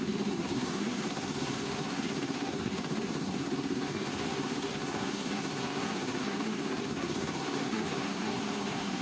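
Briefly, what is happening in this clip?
Sawmill band saw running steadily with a constant machine hum while a pine log is fed through the blade.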